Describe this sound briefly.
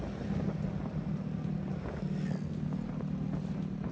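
Motor scooters running steadily at cruising speed, with engine hum that rises and falls slightly in pitch over road and wind noise.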